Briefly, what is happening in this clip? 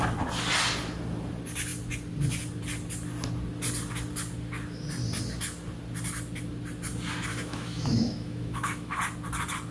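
Sharpie felt-tip marker writing on a pad of sticky notes: short scratchy strokes in quick runs with brief pauses. A faint steady low hum runs underneath.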